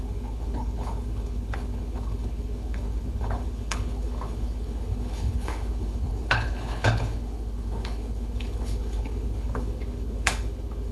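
A steel spoon stirring spice powders into thick yogurt in a ceramic bowl, with a few light clinks of the spoon against the bowl, several of them about midway and near the end. A steady low hum runs underneath.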